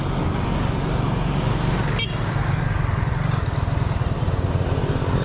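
Steady rumble of wind on the microphone and road noise while riding a bicycle on a road with motor traffic, with one sharp click about two seconds in.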